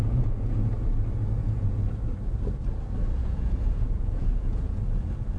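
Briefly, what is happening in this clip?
Car driving along a road, heard from inside the cabin: a steady low rumble of engine and road noise.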